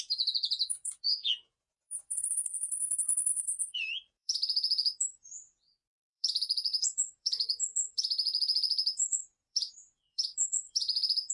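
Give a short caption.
Male van Hasselt's sunbird (kolibri ninja) singing in 'tembakan' style.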